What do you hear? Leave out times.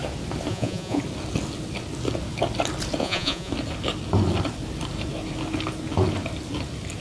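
A person chewing and biting food, faint: scattered small wet mouth clicks with occasional soft crunches.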